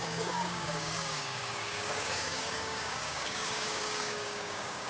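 Small detail chainsaws used for carving, running steadily with a droning engine note; a lower note fades out about one and a half seconds in while a higher one carries on.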